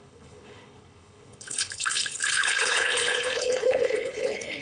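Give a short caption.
Apple, beetroot and carrot juice poured from a steel bowl into a glass jug.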